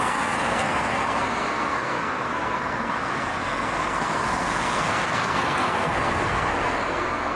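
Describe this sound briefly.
Road traffic: cars passing on the road.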